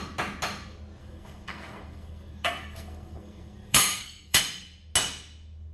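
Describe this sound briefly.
Hammer striking steel and bronze fabrication parts: a few light taps.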